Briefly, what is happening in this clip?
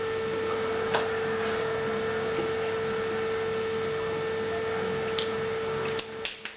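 A steady electrical hum on one constant tone, with a few brief clicks scattered through it.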